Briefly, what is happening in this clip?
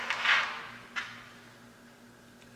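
Metal clacks and clinks from a hand crimping tool's frame and die set as the die is knocked loose and handled.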